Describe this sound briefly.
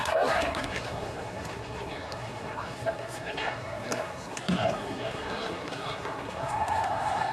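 Spectators' voices calling out at a baseball game.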